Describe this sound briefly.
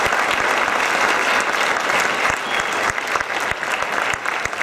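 Concert audience applauding steadily, many hand claps blending into one dense, even sound.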